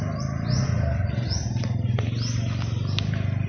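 A bird calling with a quick series of repeated high chirps, about three a second, fading out about two and a half seconds in. A few light clicks come near the end.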